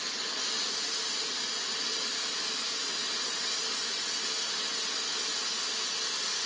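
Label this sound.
gas torch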